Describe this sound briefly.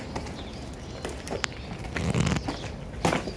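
Shiba Inu puppies giving short, scattered yips and small noises, among faint clicks and scuffs.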